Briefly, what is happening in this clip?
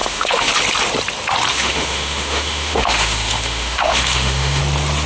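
Rubber boots wading through a shallow muddy puddle, with irregular splashing and sloshing steps.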